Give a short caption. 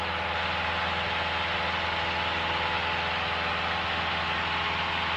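Light aircraft's piston engine and propeller droning steadily in cruise, heard from inside the cockpit.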